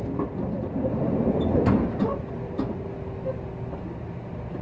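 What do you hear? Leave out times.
Cabin noise of a JR Kyushu 783 series electric train running.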